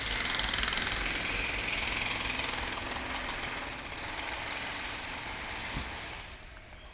Miaoli City, Taiwan - Train traveling through
Construction noise, Train traveling through, Zoom H4n+ Soundman OKM II
Miaoli City, Miaoli County, Taiwan